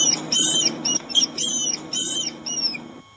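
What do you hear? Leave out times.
Rat or mouse squeaking: rapid rows of short, high-pitched squeaks over a low rustling noise.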